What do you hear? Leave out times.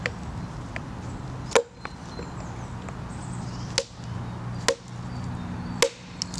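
Axe and a small stick struck down together onto a log to split kindling.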